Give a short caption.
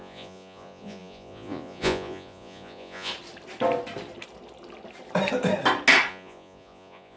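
A spoon stirring and clinking in a large aluminium pot of simmering chicken curry.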